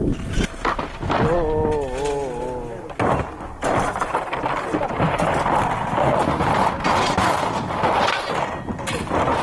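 A drawn-out, wavering human call about one and a half seconds in. Then a sharp knock and a long run of irregular clattering and knocking of things on loose rocks.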